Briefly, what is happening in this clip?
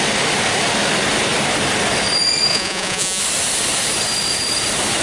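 A V/Line N-class diesel locomotive and its passenger carriages passing at speed.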